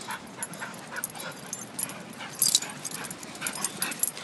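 Dogs in rough play: short whimpers and yips, with a louder scuffle about two and a half seconds in.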